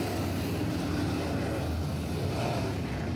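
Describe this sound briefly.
Dirt-track race cars' engines running at speed as the field laps the oval.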